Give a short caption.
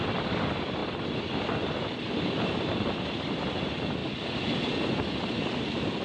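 Steady rush of jet aircraft noise with a high whine running through it.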